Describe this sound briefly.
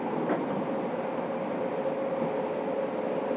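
Fukuoka City Subway 1000-series electric train running through the tunnel, heard from inside the car.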